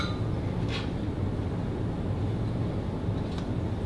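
Steady low hum of the kitchen's background, with a light clink of crockery or a utensil at the start and again about a second in, and a fainter tick later.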